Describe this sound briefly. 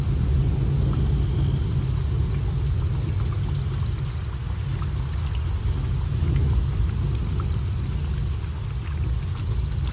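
Night-time insect chorus: several insects trilling steadily at a high pitch, overlapping, over a low steady rumble.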